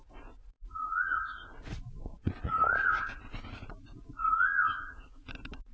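Three identical short whistled calls, each rising then falling in pitch, spaced about a second and a half apart, with a single sharp click between the first two.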